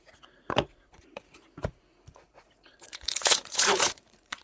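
Hockey card pack's foil wrapper being torn and crinkled, a dense crackle about three seconds in, after a few light ticks of cards being handled.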